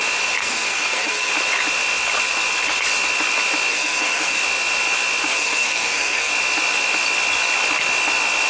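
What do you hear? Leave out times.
A person chewing and biting fried chicken close to the microphone. It is quiet for most of the time, with a faint steady high whine underneath.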